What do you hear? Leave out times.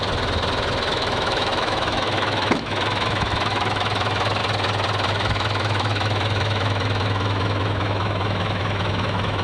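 Mitsubishi Fuso Canter fire truck's engine running with a steady hum.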